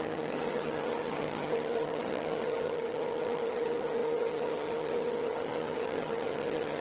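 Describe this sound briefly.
Production-line machinery in a CRT television factory running.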